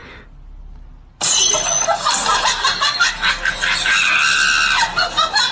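A loud voice starts about one and a half seconds in, laughing and shrieking in rapid bursts, with some longer held cries.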